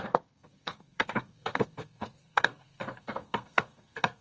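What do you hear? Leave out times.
Mallet striking a carving chisel into a wooden panel.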